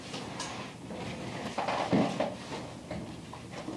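Classroom clatter and shuffling as students pack up: scattered knocks and rustles of bags, desks and objects being moved, with a louder knock about two seconds in and faint murmuring.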